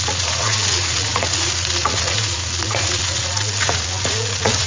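Cooked jasmine rice and onions sizzling in oil in a nonstick wok while a wooden spatula stirs them, with a steady hiss and scattered light knocks and scrapes of the spatula against the pan.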